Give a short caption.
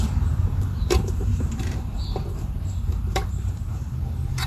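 Irregular small metallic clicks and taps of a screwdriver and hands working the terminal screws on a car amplifier while its power and ground wires are fastened, over a low steady rumble.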